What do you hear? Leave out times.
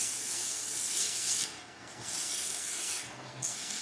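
150-grit sandpaper held against a wooden piece spinning on a lathe.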